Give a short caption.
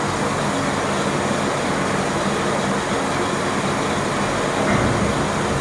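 Steady background noise.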